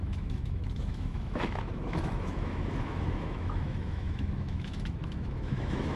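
Electric bike rolling over a bumpy dirt and sand track: steady tyre and frame noise, with a few sharp knocks as it jolts over bumps, the clearest about one and a half seconds in.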